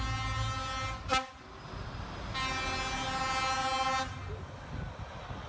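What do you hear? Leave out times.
A convoy of trucks passing one after another, blowing their air horns again and again: long blasts and short toots, several of them chords of a few tones like train horns.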